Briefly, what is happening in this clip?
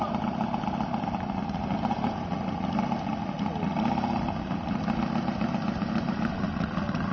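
Robart R780 seven-cylinder four-stroke radial engine of a scale model Fairchild PT-23 running steadily at low throttle while the model taxis.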